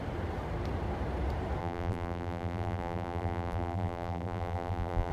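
Steady low rumble of outdoor town ambience with no single event standing out, and a few faint ticks.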